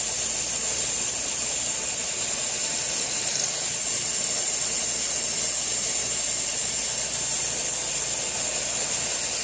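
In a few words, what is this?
milling machine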